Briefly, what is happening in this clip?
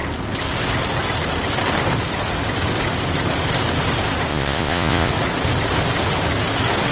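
Heavy rain on a moving car's roof and windshield, heard from inside the car, over the steady low rumble of the engine and tyres on the wet road.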